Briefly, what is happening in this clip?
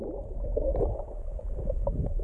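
Muffled underwater rumbling and gurgling of stream water, heard through a submerged waterproof camera, with a few knocks from handling the camera.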